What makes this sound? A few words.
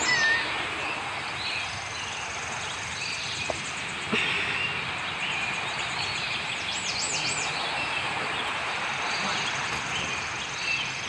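outdoor ambience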